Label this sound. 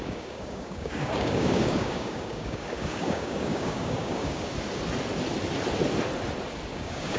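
ocean waves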